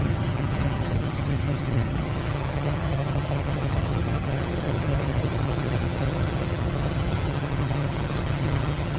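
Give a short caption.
UTB Universal 445 DT tractor's diesel engine running steadily, heard from inside its cab, while it drives a rotary tiller working the soil.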